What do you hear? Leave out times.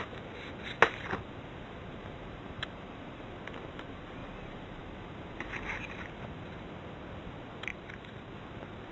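Clear plastic packaging bag crinkling and rustling in the hands, with light handling clicks of cardboard and small parts, in scattered bursts with quiet gaps between.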